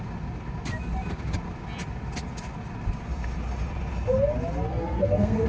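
JR West 207 series electric commuter train pulling away: a low steady rumble with a few sharp clicks, then, about three and a half seconds in, the rising whine of its VVVF inverter-driven traction motors as it starts to accelerate.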